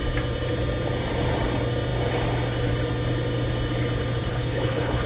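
Steady low electrical hum with background hiss, no distinct event.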